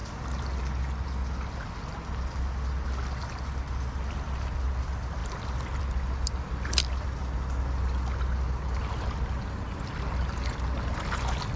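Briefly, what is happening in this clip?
River water trickling and flowing past the bank.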